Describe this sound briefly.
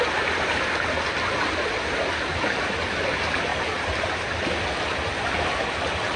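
Shallow river running over rocks and riffles: a steady rushing of water.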